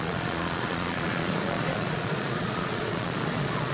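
Steady urban background noise with a constant low hum and indistinct voices mixed in.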